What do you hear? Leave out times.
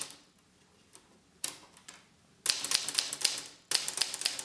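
Olivetti Studio 44 manual typewriter being typed on: type bars clacking against the platen in runs of keystrokes.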